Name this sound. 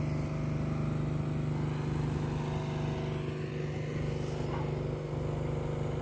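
engine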